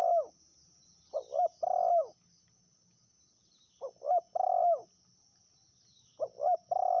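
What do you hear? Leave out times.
Spotted dove cooing.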